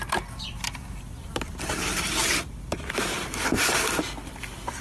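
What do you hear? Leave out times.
Scattered plastic clicks and knocks as batteries are fitted into the battery tray of an SM4 bat detector's plastic case.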